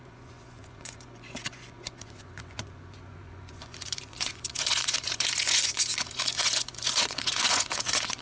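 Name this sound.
foil wrapper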